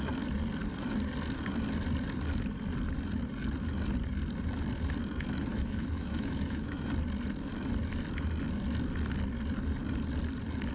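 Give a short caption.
Steady, loud wind rumble on the microphone of a camera mounted on a moving road bike's handlebars, with no break in it.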